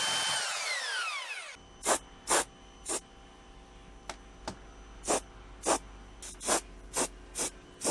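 Cordless drill running, then spinning down with a falling whine as it stops, a couple of seconds after drilling into a van's steel roof rib. It is followed by an aerosol spray can giving about a dozen short bursts over the next six seconds.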